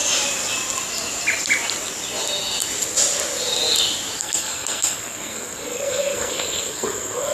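Indian palm squirrel nibbling paddy grains, giving a few sharp clicks of cracking husks, three of them close together about halfway through. Faint bird chirps and a steady high insect-like whine sit behind it.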